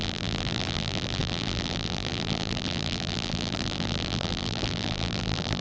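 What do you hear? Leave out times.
Ocean surf breaking and washing up the beach: a steady, unbroken wash of noise with a low rumble under it.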